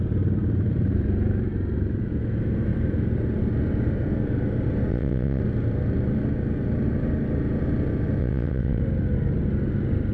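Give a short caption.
Yamaha Grizzly 700 ATV's single-cylinder engine running steadily while riding, its pitch shifting a little up and down with the throttle.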